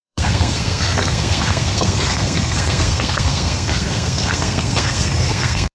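Outdoor background: a steady low rumble with many light, irregular clicks and taps scattered through it. Cut to dead silence briefly at the start and again near the end.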